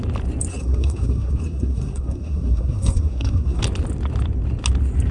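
Steady low road and engine rumble inside a moving pickup truck's cab, with scattered light clicks and rattles.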